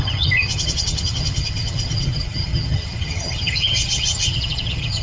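Outdoor insect and bird ambience: a steady high insect trill with bursts of rapid high chirping pulses, a few short bird chirps, and a low rumble underneath.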